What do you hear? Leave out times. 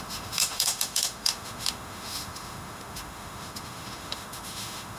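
Sharp little clicks and snaps from hands working a new rubber O-ring onto a Fiat 500's plastic oil filter housing cap: a few faint ticks.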